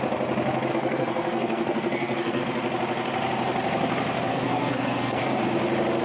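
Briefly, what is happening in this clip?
Pezzolato PTH 40.70 MULTICUT drum wood chipper, PTO-driven by a tractor, chipping logs: a loud, steady chipping noise over the tractor engine working under load.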